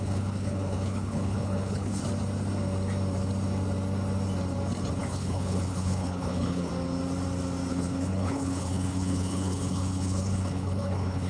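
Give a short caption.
Diesel engine of a large Caterpillar 385C hydraulic excavator running steadily under working load, a deep even drone.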